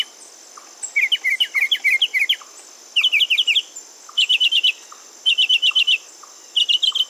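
Northern mockingbird singing: bursts of quick, high notes, each phrase repeated several times in a row before the bird switches to a new one. A steady high drone runs underneath.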